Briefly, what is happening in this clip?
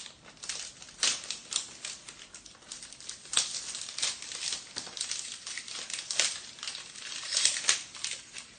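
Cellophane wrap on a perfume box being torn and peeled off.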